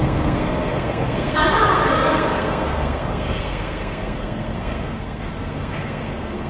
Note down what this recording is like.
underground tunnel, The train runs through, Traffic sound, Zoom H2n MS+XY